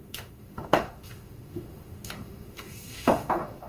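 A few light clicks and knocks of a clear acrylic stamp block set down and pressed onto cardstock on a craft mat, the sharpest about a second in, then a brief scuff of paper near the end as the stamped card panel is lifted.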